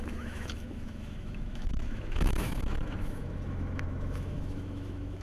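Mercedes-Benz Citaro Facelift city bus running, its engine making a steady low drone, with a few sharp clicks and a short hissing burst about halfway through.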